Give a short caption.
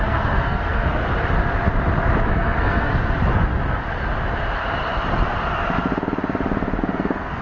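Hero Xpulse 200 4V's single-cylinder engine running while under way in traffic, mixed with wind rushing over the microphone.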